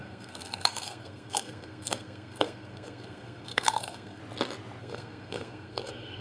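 Raw carrot being bitten and chewed, with a run of sharp, loud crunches, the strongest about a half and three and a half seconds in.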